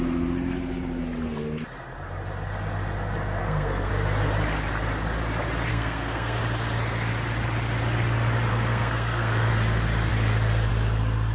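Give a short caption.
Off-road 4x4 engines pulling through deep water at low speed, with water splashing around the tyres.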